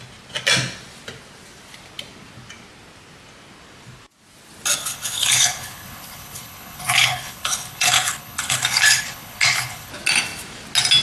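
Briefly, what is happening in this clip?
Lumps of charcoal clinking as they are dropped into the firebox of an antique coal-fired clothes iron, a string of sharp separate knocks.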